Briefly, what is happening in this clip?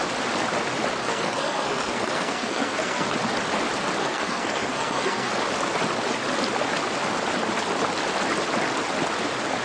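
Steady, even rushing noise with no breaks or changes: the masking layer of a subliminal audio track, with spoken affirmations embedded beneath it.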